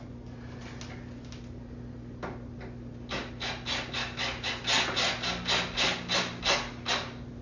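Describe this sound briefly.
Cordless drill driving a screw into the chair's frame.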